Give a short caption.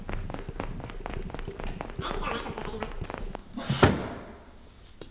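Handling noise and footsteps as a hand-held camera is carried across a concrete floor: many quick clicks and scuffs.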